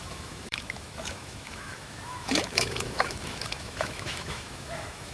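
Hands sloshing peeled raw plantains around in a steel bowl of water to wash them, with irregular splashes that are busiest about halfway through.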